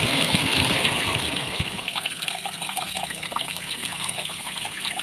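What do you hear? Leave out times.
Stream water rippling and splashing over rocks.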